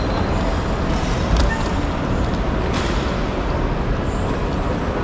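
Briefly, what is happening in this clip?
Steady low rumble and hum of busy airport ambience.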